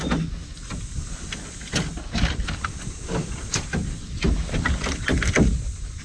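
Scattered, irregular knocks and bumps in an aluminium-free open canoe as a freshly caught flathead is being dispatched, over a low wind rumble on the microphone.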